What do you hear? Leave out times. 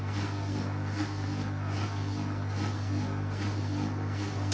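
Beko BKY 2317 B front-loading washing machine running mid-cycle, a steady low hum that does not change.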